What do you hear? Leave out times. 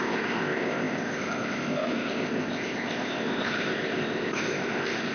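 Pickleball rally.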